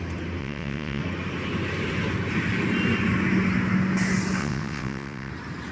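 A motor vehicle's engine passing, growing louder to a peak around the middle and then fading, with a brief hiss a little after three and a half seconds in.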